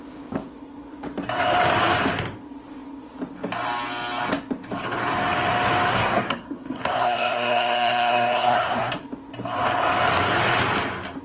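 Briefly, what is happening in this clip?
Lionel 2383 Santa Fe F-3 diesel model locomotive running, its electric motor humming steadily.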